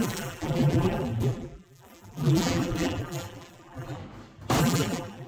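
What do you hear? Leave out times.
Crumpled sheet-metal trailer cargo box being wrenched off the trailer and set down on a concrete floor: a series of loud metal bangs and scrapes, about five big ones.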